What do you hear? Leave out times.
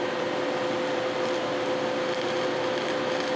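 Arc welder laying a tack weld.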